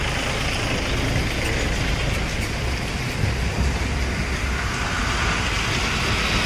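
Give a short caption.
Motorcycles riding through floodwater on a street: engines running and tyres splashing through the water over a steady low rumble.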